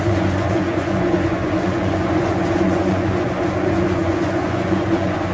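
Steady low mechanical hum with a faint hiss, even throughout, like a fan or motor running in the room.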